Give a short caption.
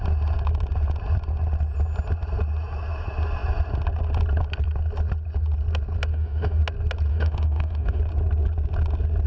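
Steady low wind rumble on a handlebar-mounted camera's microphone while riding a dirt singletrack, with frequent small clicks and rattles from the bumps of the trail.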